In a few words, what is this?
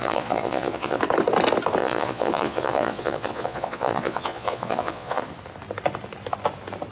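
horse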